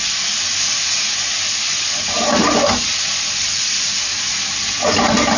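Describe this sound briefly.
Prawns sizzling in hot oil in a non-stick frying pan, a steady hiss. Several short scrapes come through as they are stirred around the pan with a silicone spatula.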